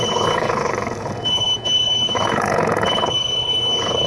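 The project's buzzer sounds a steady high-pitched beep in several stretches of half a second to over a second, as an ultrasonic distance sensor detects an object close to it. A brief rattling noise comes near the middle.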